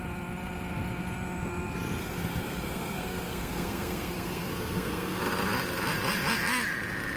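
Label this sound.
RC nitro engine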